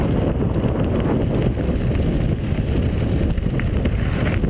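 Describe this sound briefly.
Steady wind rush and rumble on the microphone of a camera riding a mountain bike down a dirt road, with small rattles from the bumpy surface throughout.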